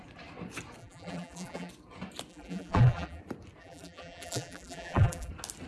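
Small clicks and crackles of slime being squished and handled in a plastic tub, with two dull thumps of the tub against a wooden table, about two and a half and five seconds in.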